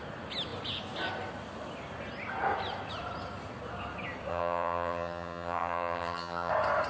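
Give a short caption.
Outdoor birdsong.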